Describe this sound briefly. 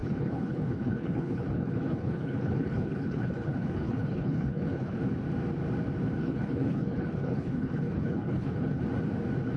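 Steady cabin noise inside a Boeing 737-800 on approach: its CFM56 turbofan engines and the airflow make a loud, even rush, with a steady whine on top.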